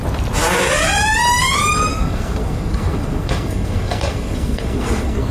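A door latch released and the door hinge creaking open in one rising squeak of about a second and a half, followed by three short sharp clicks, over a low steady hum.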